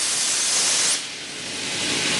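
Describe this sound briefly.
CNC plasma cutter's torch cutting steel.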